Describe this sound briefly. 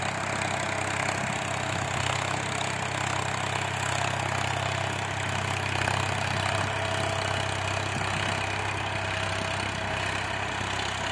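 Swaraj 963 FE tractor's three-cylinder diesel engine running steadily under load while it pulls a five-tine cultivator through the soil.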